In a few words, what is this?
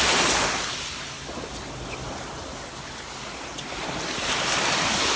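ocean waves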